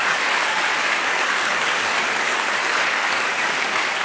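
A large seated audience applauding steadily.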